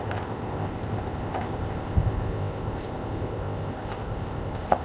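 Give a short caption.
A 5/16-inch nut driver working the throttle-cable clamp screw on a Briggs & Stratton lawnmower engine: a few scattered light metal clicks and taps.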